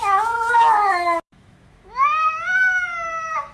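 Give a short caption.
Domestic cat meowing.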